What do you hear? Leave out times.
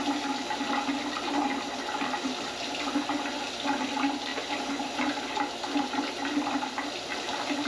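Water running steadily in a kitchen sink and going down the drain, a continuous rush with a couple of steady humming tones in it.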